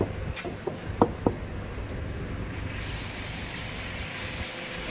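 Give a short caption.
Steady hum of a car engine idling, with scattered sharp clicks and taps from hands handling the car body.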